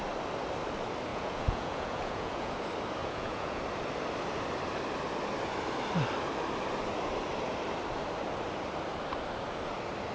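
Steady rush of a distant mountain stream, even and unbroken, with a short low thump about one and a half seconds in and another about five and a half seconds in.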